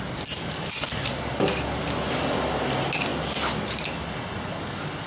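Light metallic clinks and taps of steel motorcycle fork parts, a damper rod and chrome fork tube, being handled on a bench during reassembly: a cluster of short clicks in the first second and a half, then a few more around three seconds in.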